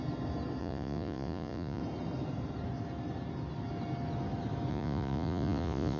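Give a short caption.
Military helicopter's turbine engines and rotor running steadily: a continuous dense rumble with a steady whine over it.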